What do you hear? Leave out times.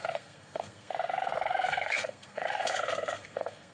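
Weasel trilling.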